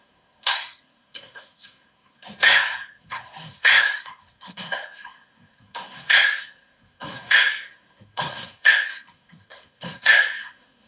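Kitchen knocks and clatters during food preparation, about a dozen sharp strikes roughly a second apart, each dying away quickly.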